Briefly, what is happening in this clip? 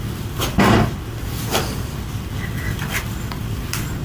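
Wheat-flour parotta dough kneaded by hand on a countertop: a few soft, irregular knocks and thumps as the dough is pressed, stretched and pushed against the counter.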